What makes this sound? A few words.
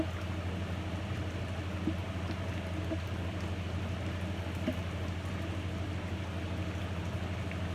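simmering pan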